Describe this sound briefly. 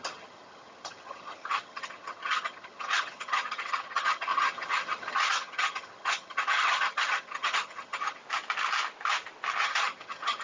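Factory-lubed plastic QJ pillowed 3x3 puzzle cube turned rapidly in a timed speedsolve.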